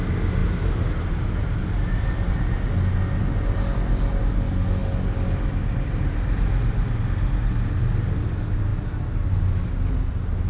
頭重里, Zhudong Township - In the square
In the square of the station, Construction sound, Traffic sound
Zhudong Township, Hsinchu County, Taiwan